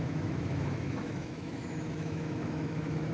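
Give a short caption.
Heavy diesel machinery running steadily: the engines of the excavators and crawler bulldozers working coal on a barge.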